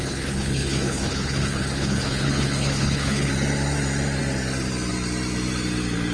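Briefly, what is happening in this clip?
Off-road vehicle's engine held at steady revs, straining to drive out of wet, muddy ground.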